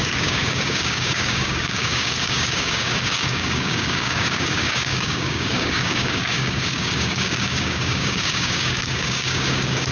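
Dry straw and grass crackling and rustling as it is crushed and disturbed, a dense, irregular run of sharp crackles.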